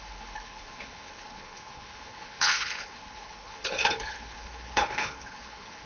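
Boondi frying in hot oil, a steady sizzle, while a perforated steel skimmer lifts the fried boondi out. The skimmer clanks against metal three times, about two and a half, three and a half and four and a half seconds in.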